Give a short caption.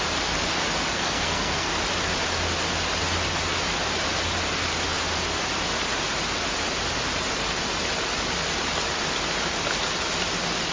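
Steady, even rain hiss with no breaks.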